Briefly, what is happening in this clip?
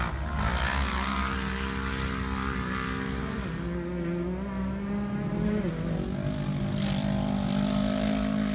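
Racing UTV side-by-side engine running at high revs, accelerating as it passes and pulls away down a dirt track. The pitch rises and falls several times with throttle and gear changes.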